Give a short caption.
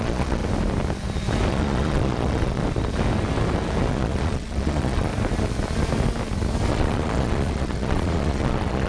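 A motor running steadily, heard as a constant drone under loud wind noise on the microphone.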